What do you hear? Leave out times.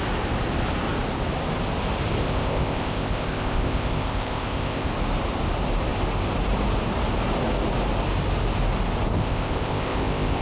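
Steady rumbling street noise of a rainy city walk, rain hiss and road traffic blended into one continuous wash.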